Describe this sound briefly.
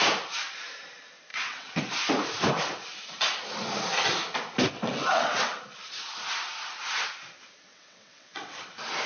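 A heavy peeled log being handled and stood upright: irregular wooden knocks and thuds as its ends bump the floor and timbers, with scraping and rubbing of wood on wood.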